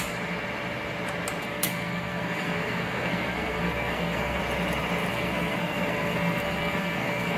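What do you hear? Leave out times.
Ward 2A capstan lathe running steadily with a gear hum, with a few sharp metallic clicks and clinks from its levers and tooling.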